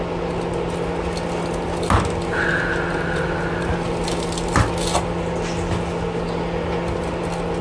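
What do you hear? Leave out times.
Scattered clicks, knocks and scrapes of a hand tool prying and breaking brittle copper windings out of an electric motor stator clamped in a steel bench vise.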